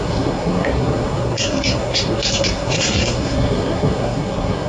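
A kitchen knife slicing through a cucumber-wrapped sushi roll on a cutting board: a short run of faint, crisp clicks between about a second and a half and three seconds in, the last with a dull knock.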